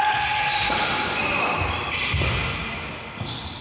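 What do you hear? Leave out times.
Court shoes squeaking on a sports hall floor in many short, high squeals, with a few sharp racket hits on shuttlecocks, echoing in a large hall.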